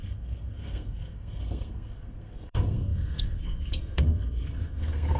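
A block of skate wax rubbed along a metal handrail to make the sticky rail slide, with a few short sharp scraping sounds in the second half and a steady wind rumble on the microphone.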